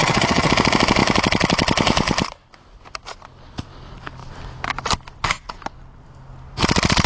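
Propane-powered, gas blowback FN SCAR-style airsoft rifle firing on full auto: one burst of about two and a half seconds with rapid, evenly spaced shots, then a short burst near the end, with a few single clicks in between.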